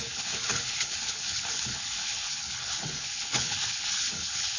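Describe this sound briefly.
Diced onion, celery, anchovies and garlic frying in oil in a small saucepan: a steady sizzle, with a utensil stirring and scraping in the pan.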